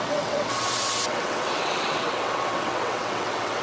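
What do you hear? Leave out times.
Running industrial machinery.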